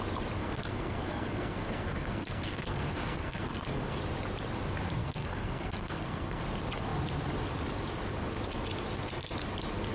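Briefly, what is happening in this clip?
Close-miked chewing of crunchy snack crackers and biscuits: a string of irregular sharp crunches and crackles over steady mouth sounds.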